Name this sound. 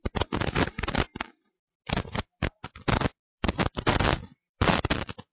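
applause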